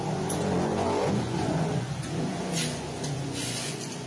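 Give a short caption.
A motor vehicle's engine passing by.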